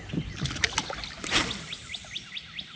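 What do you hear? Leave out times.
Cast with a spinning rod and reel.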